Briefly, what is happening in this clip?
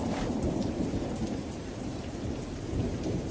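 Thunderstorm: steady rain with thunder rumbling.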